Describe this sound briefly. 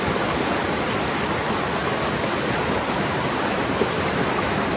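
Mountain stream swollen by heavy rain, flowing fast: a steady, unbroken rush of water.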